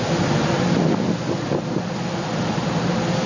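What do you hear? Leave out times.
A Viking sportfishing yacht running at cruising speed on open water. Its engines drone steadily under a constant rush of wind and water past the hull.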